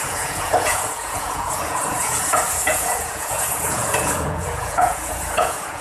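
Wooden spatula stirring and scraping mushroom curry masala as it fries in a pan, with a soft steady sizzle and a few sharp knocks of the spatula against the pan.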